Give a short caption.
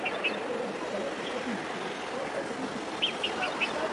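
Birds chirping.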